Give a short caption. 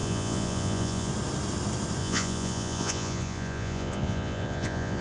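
Car engine and road noise heard from inside the moving car's cabin.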